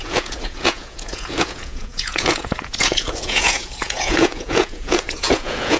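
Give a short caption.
Close-miked teeth biting and crunching through a block of frozen ice, a dense, irregular run of sharp cracks and crunches with no pause.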